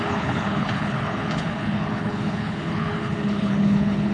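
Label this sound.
tractor engine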